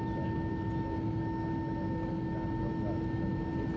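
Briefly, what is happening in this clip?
Steady cabin noise of an Airbus A320 taxiing at idle power, heard from inside the cabin: a low rumble with a steady hum and a higher whine held throughout.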